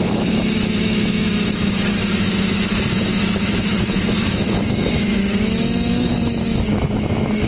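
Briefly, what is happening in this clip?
FPV multirotor drone's motors and propellers whining steadily, picked up close by the onboard camera.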